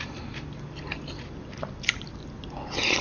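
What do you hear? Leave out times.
Close-up chewing and mouth noises of someone eating a spicy stew with rice, with a few sharp clicks of wooden utensils against a glass bowl.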